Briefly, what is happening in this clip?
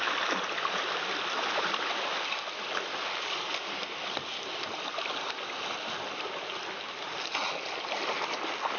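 Steady rushing wash of seawater against shoreline rocks.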